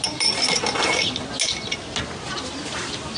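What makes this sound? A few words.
teapots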